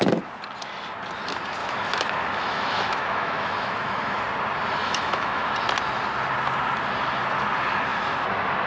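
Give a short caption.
Hand wire strippers clicking as they cut and pull the insulation off a thin automotive wire.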